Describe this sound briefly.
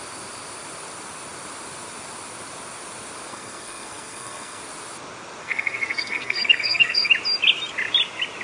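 Steady rush of water over a weir.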